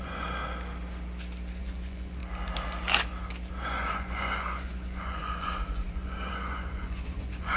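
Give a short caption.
Paper backing being peeled off small prefused fabric applique pieces and handled by the fingers: a run of short papery rustles with a few sharp ticks, over a steady low hum.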